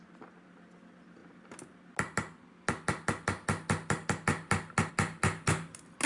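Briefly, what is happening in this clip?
Hand tool working on the air compressor's metal cylinder head and valve plate: scattered clicks and knocks of parts being handled.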